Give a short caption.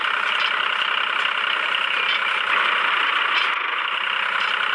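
Motor or engine running steadily with a rattly, ticking texture.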